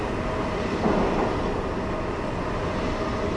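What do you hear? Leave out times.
PESA Dart ED161 electric multiple unit running along the platform, a rumbling pass with a steady high whine.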